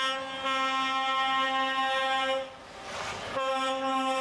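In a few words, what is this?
air horn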